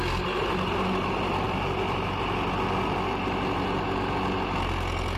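Mahindra 415 DI tractor's four-cylinder diesel engine running steadily under load while pulling a spring-tine cultivator through the soil; the engine note shifts about half a second in.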